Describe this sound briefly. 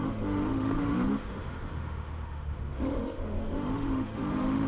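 Dirt bike engine revving hard under a helmet-mounted camera, its pitch climbing in several bursts and dropping between them as the rider works through the gears.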